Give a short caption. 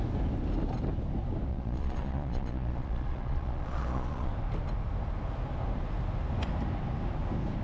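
Steady rush of riding noise and passing city road traffic heard from a moving bicycle.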